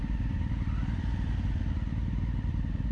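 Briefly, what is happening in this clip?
Twin-cylinder adventure motorcycle engine running under way, heard from on the bike over a heavy low rumble.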